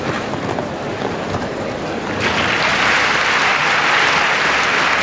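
Arena crowd noise, then a large crowd breaks into applause about halfway through and keeps clapping, greeting the finish of a show-jumping round.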